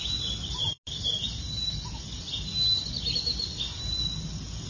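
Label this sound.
birds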